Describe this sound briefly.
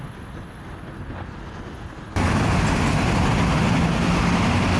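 Busy road traffic, cars and other vehicles passing steadily and loudly.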